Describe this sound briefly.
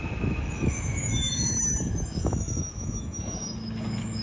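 Natural-gas automated side-loader garbage truck working a recycling pickup: its engine runs with hisses of air brake.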